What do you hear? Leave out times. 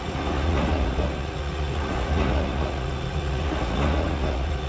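Mazak Integrex mill-turn machine shaping (broaching) an anvil's square hardy hole.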